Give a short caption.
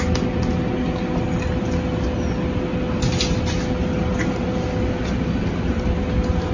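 A house cat meows.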